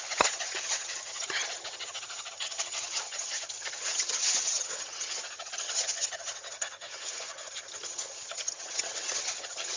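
Digging and scraping in soil and dry leaf litter, a continuous crackling rustle full of small clicks, as soil is cleared from around a buried truffle.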